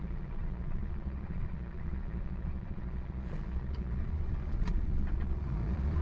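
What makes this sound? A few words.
truck engine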